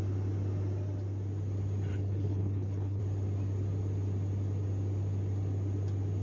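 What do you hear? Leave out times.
Cabin noise of an ATR 72-500 turboprop in flight, heard at a window seat beside the six-blade propeller.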